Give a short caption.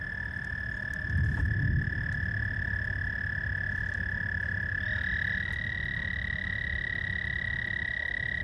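Chorus of frogs trilling.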